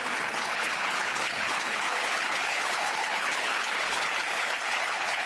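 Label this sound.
audience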